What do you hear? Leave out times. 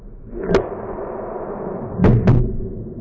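A shepherd's sling being whirled and released, giving sharp whip-like cracks several times, mostly in close pairs, over a steady background hiss.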